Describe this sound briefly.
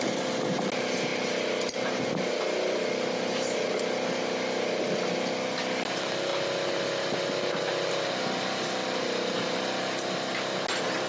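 Steady mechanical hum of a machine running in the background, with scattered light taps and clicks of a steel square and ruler being set on the wood and a marker drawn along it.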